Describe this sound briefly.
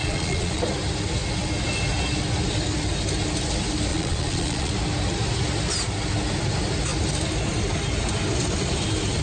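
Automatic two-head drilling and threaded-insert machine running: a steady motor hum and rumble with sharp clicks of its pneumatic cylinders.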